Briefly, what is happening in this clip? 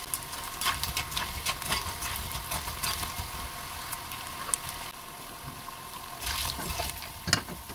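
Cornflake-coated idli pieces deep-frying in hot oil in a cast-iron pan, a steady sizzle throughout.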